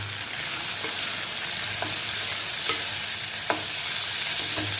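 Cauliflower florets and green peas sizzling steadily in hot oil in a non-stick kadhai while a spatula stirs them, with a few short sharp clicks scattered through.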